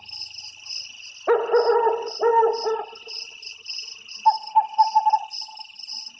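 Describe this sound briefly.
Owl calling over and over: clusters of several quick pitched notes.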